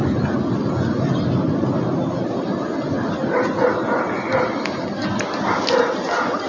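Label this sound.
dog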